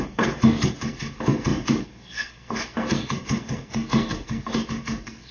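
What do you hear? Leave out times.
Knife chopping fresh herbs on a cutting board.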